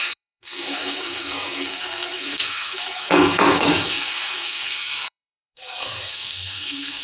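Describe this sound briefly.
Onions and green chillies frying with a steady sizzle in an aluminium kadai, while a metal spatula scrapes and knocks against the pan as they are stirred.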